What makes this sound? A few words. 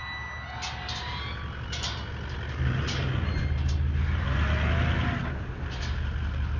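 vehicle engine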